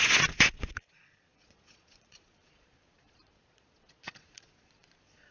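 Loud crunching of footsteps on snow-covered ice for just over a second, cutting off abruptly; then quiet, with a few faint clicks as the wooden tip-up is lifted and the line handled at the ice hole.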